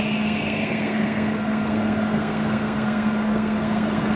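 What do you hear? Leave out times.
Heavy diesel truck engine, a Cummins ISL9, running steadily with a constant low hum.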